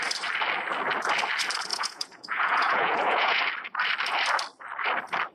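Gusting wind buffets the microphone in swells of rushing noise, with scattered sharp clicks and knocks as a just-landed crappie is handled and unhooked in a small fishing boat.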